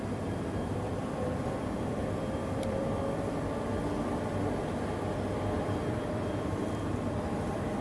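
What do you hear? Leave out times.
Steady low background rumble.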